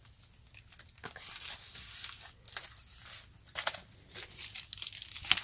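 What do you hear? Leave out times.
Comic books being handled and shuffled on a table.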